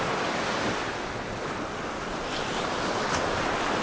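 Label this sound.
ambient noise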